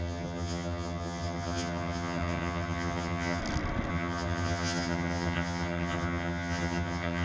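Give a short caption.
Onboard sound of an electric go-kart pulling away and driving around an indoor track.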